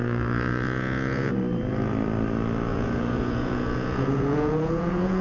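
Sport motorcycle engine accelerating under the rider, its pitch climbing, then falling sharply about one and a half seconds in and climbing again from about three and a half seconds in.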